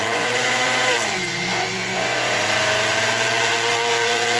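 Personal bullet-style blender motor running at full speed, grinding a dry mix of stump remover and sugar into a fine powder. Its pitch drops briefly about a second in as the load bogs it, then climbs slowly and steadily.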